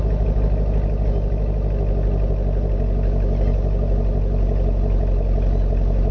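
2019 Chevrolet Camaro SS's 6.2 L V8, fitted with long-tube headers and a catless X-pipe, idling steadily and loudly, heard right at its dual exhaust tips.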